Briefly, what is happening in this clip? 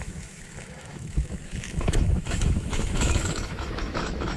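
Mountain bike riding down a dirt forest trail: a constant rattle and clatter of the bike over roots and stones, with tyre rumble.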